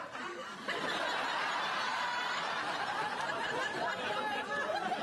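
Studio audience laughing: a low ripple of laughter swells about half a second in into loud, sustained laughter from many people.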